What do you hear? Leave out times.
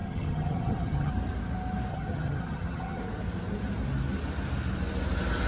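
2012 Cadillac Escalade's 6.2 L V8 idling steadily while misfiring on cylinder 7: that cylinder's lifters are stuck off, leaving it with almost no compression.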